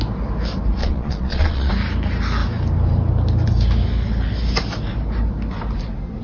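Paper pages of a printed zine turned and handled by hand: crisp rustles and light page flicks over a low rumble, cutting off abruptly near the end.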